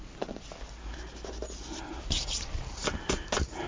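Hands rubbing and pressing paper cutouts flat on a collage page: soft paper brushing at first, then a quick run of sharper paper scuffs and rustles in the second half.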